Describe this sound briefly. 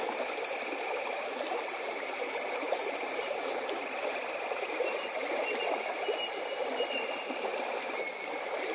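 Steady rushing noise of flowing water, like a stream.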